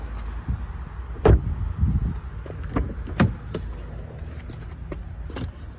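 A 2023 Alfa Romeo Giulia Veloce's car door shutting with one sharp thump about one and a half seconds in, followed by a few lighter clicks and knocks of the door and its latch being handled.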